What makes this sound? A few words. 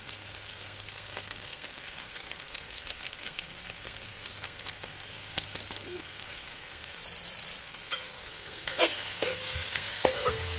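frying food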